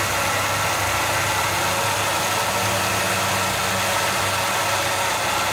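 Electric blender running at full speed, puréeing the cooked butter chicken sauce with a little water added. It gives a loud, steady whir that winds down right at the end as the motor is switched off.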